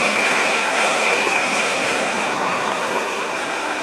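Amada HA250W hydraulic horizontal band saw cutting through a metal bar, a steady hiss of blade and drive with a high whine. The whine fades out a little past halfway through, as the cut comes to its end.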